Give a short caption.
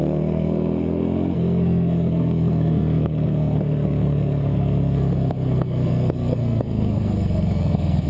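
Buell XB12Scg's 1203 cc air-cooled V-twin running hard under load, close to the mic.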